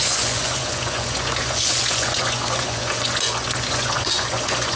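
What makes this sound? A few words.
cooking utensils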